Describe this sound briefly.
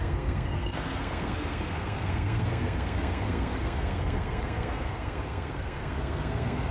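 City street traffic noise, a steady low rumble and hiss of cars on a wet road.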